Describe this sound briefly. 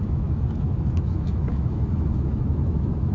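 Steady low roar of an Airbus A330-300's engines and airflow heard inside the passenger cabin, unchanging in level.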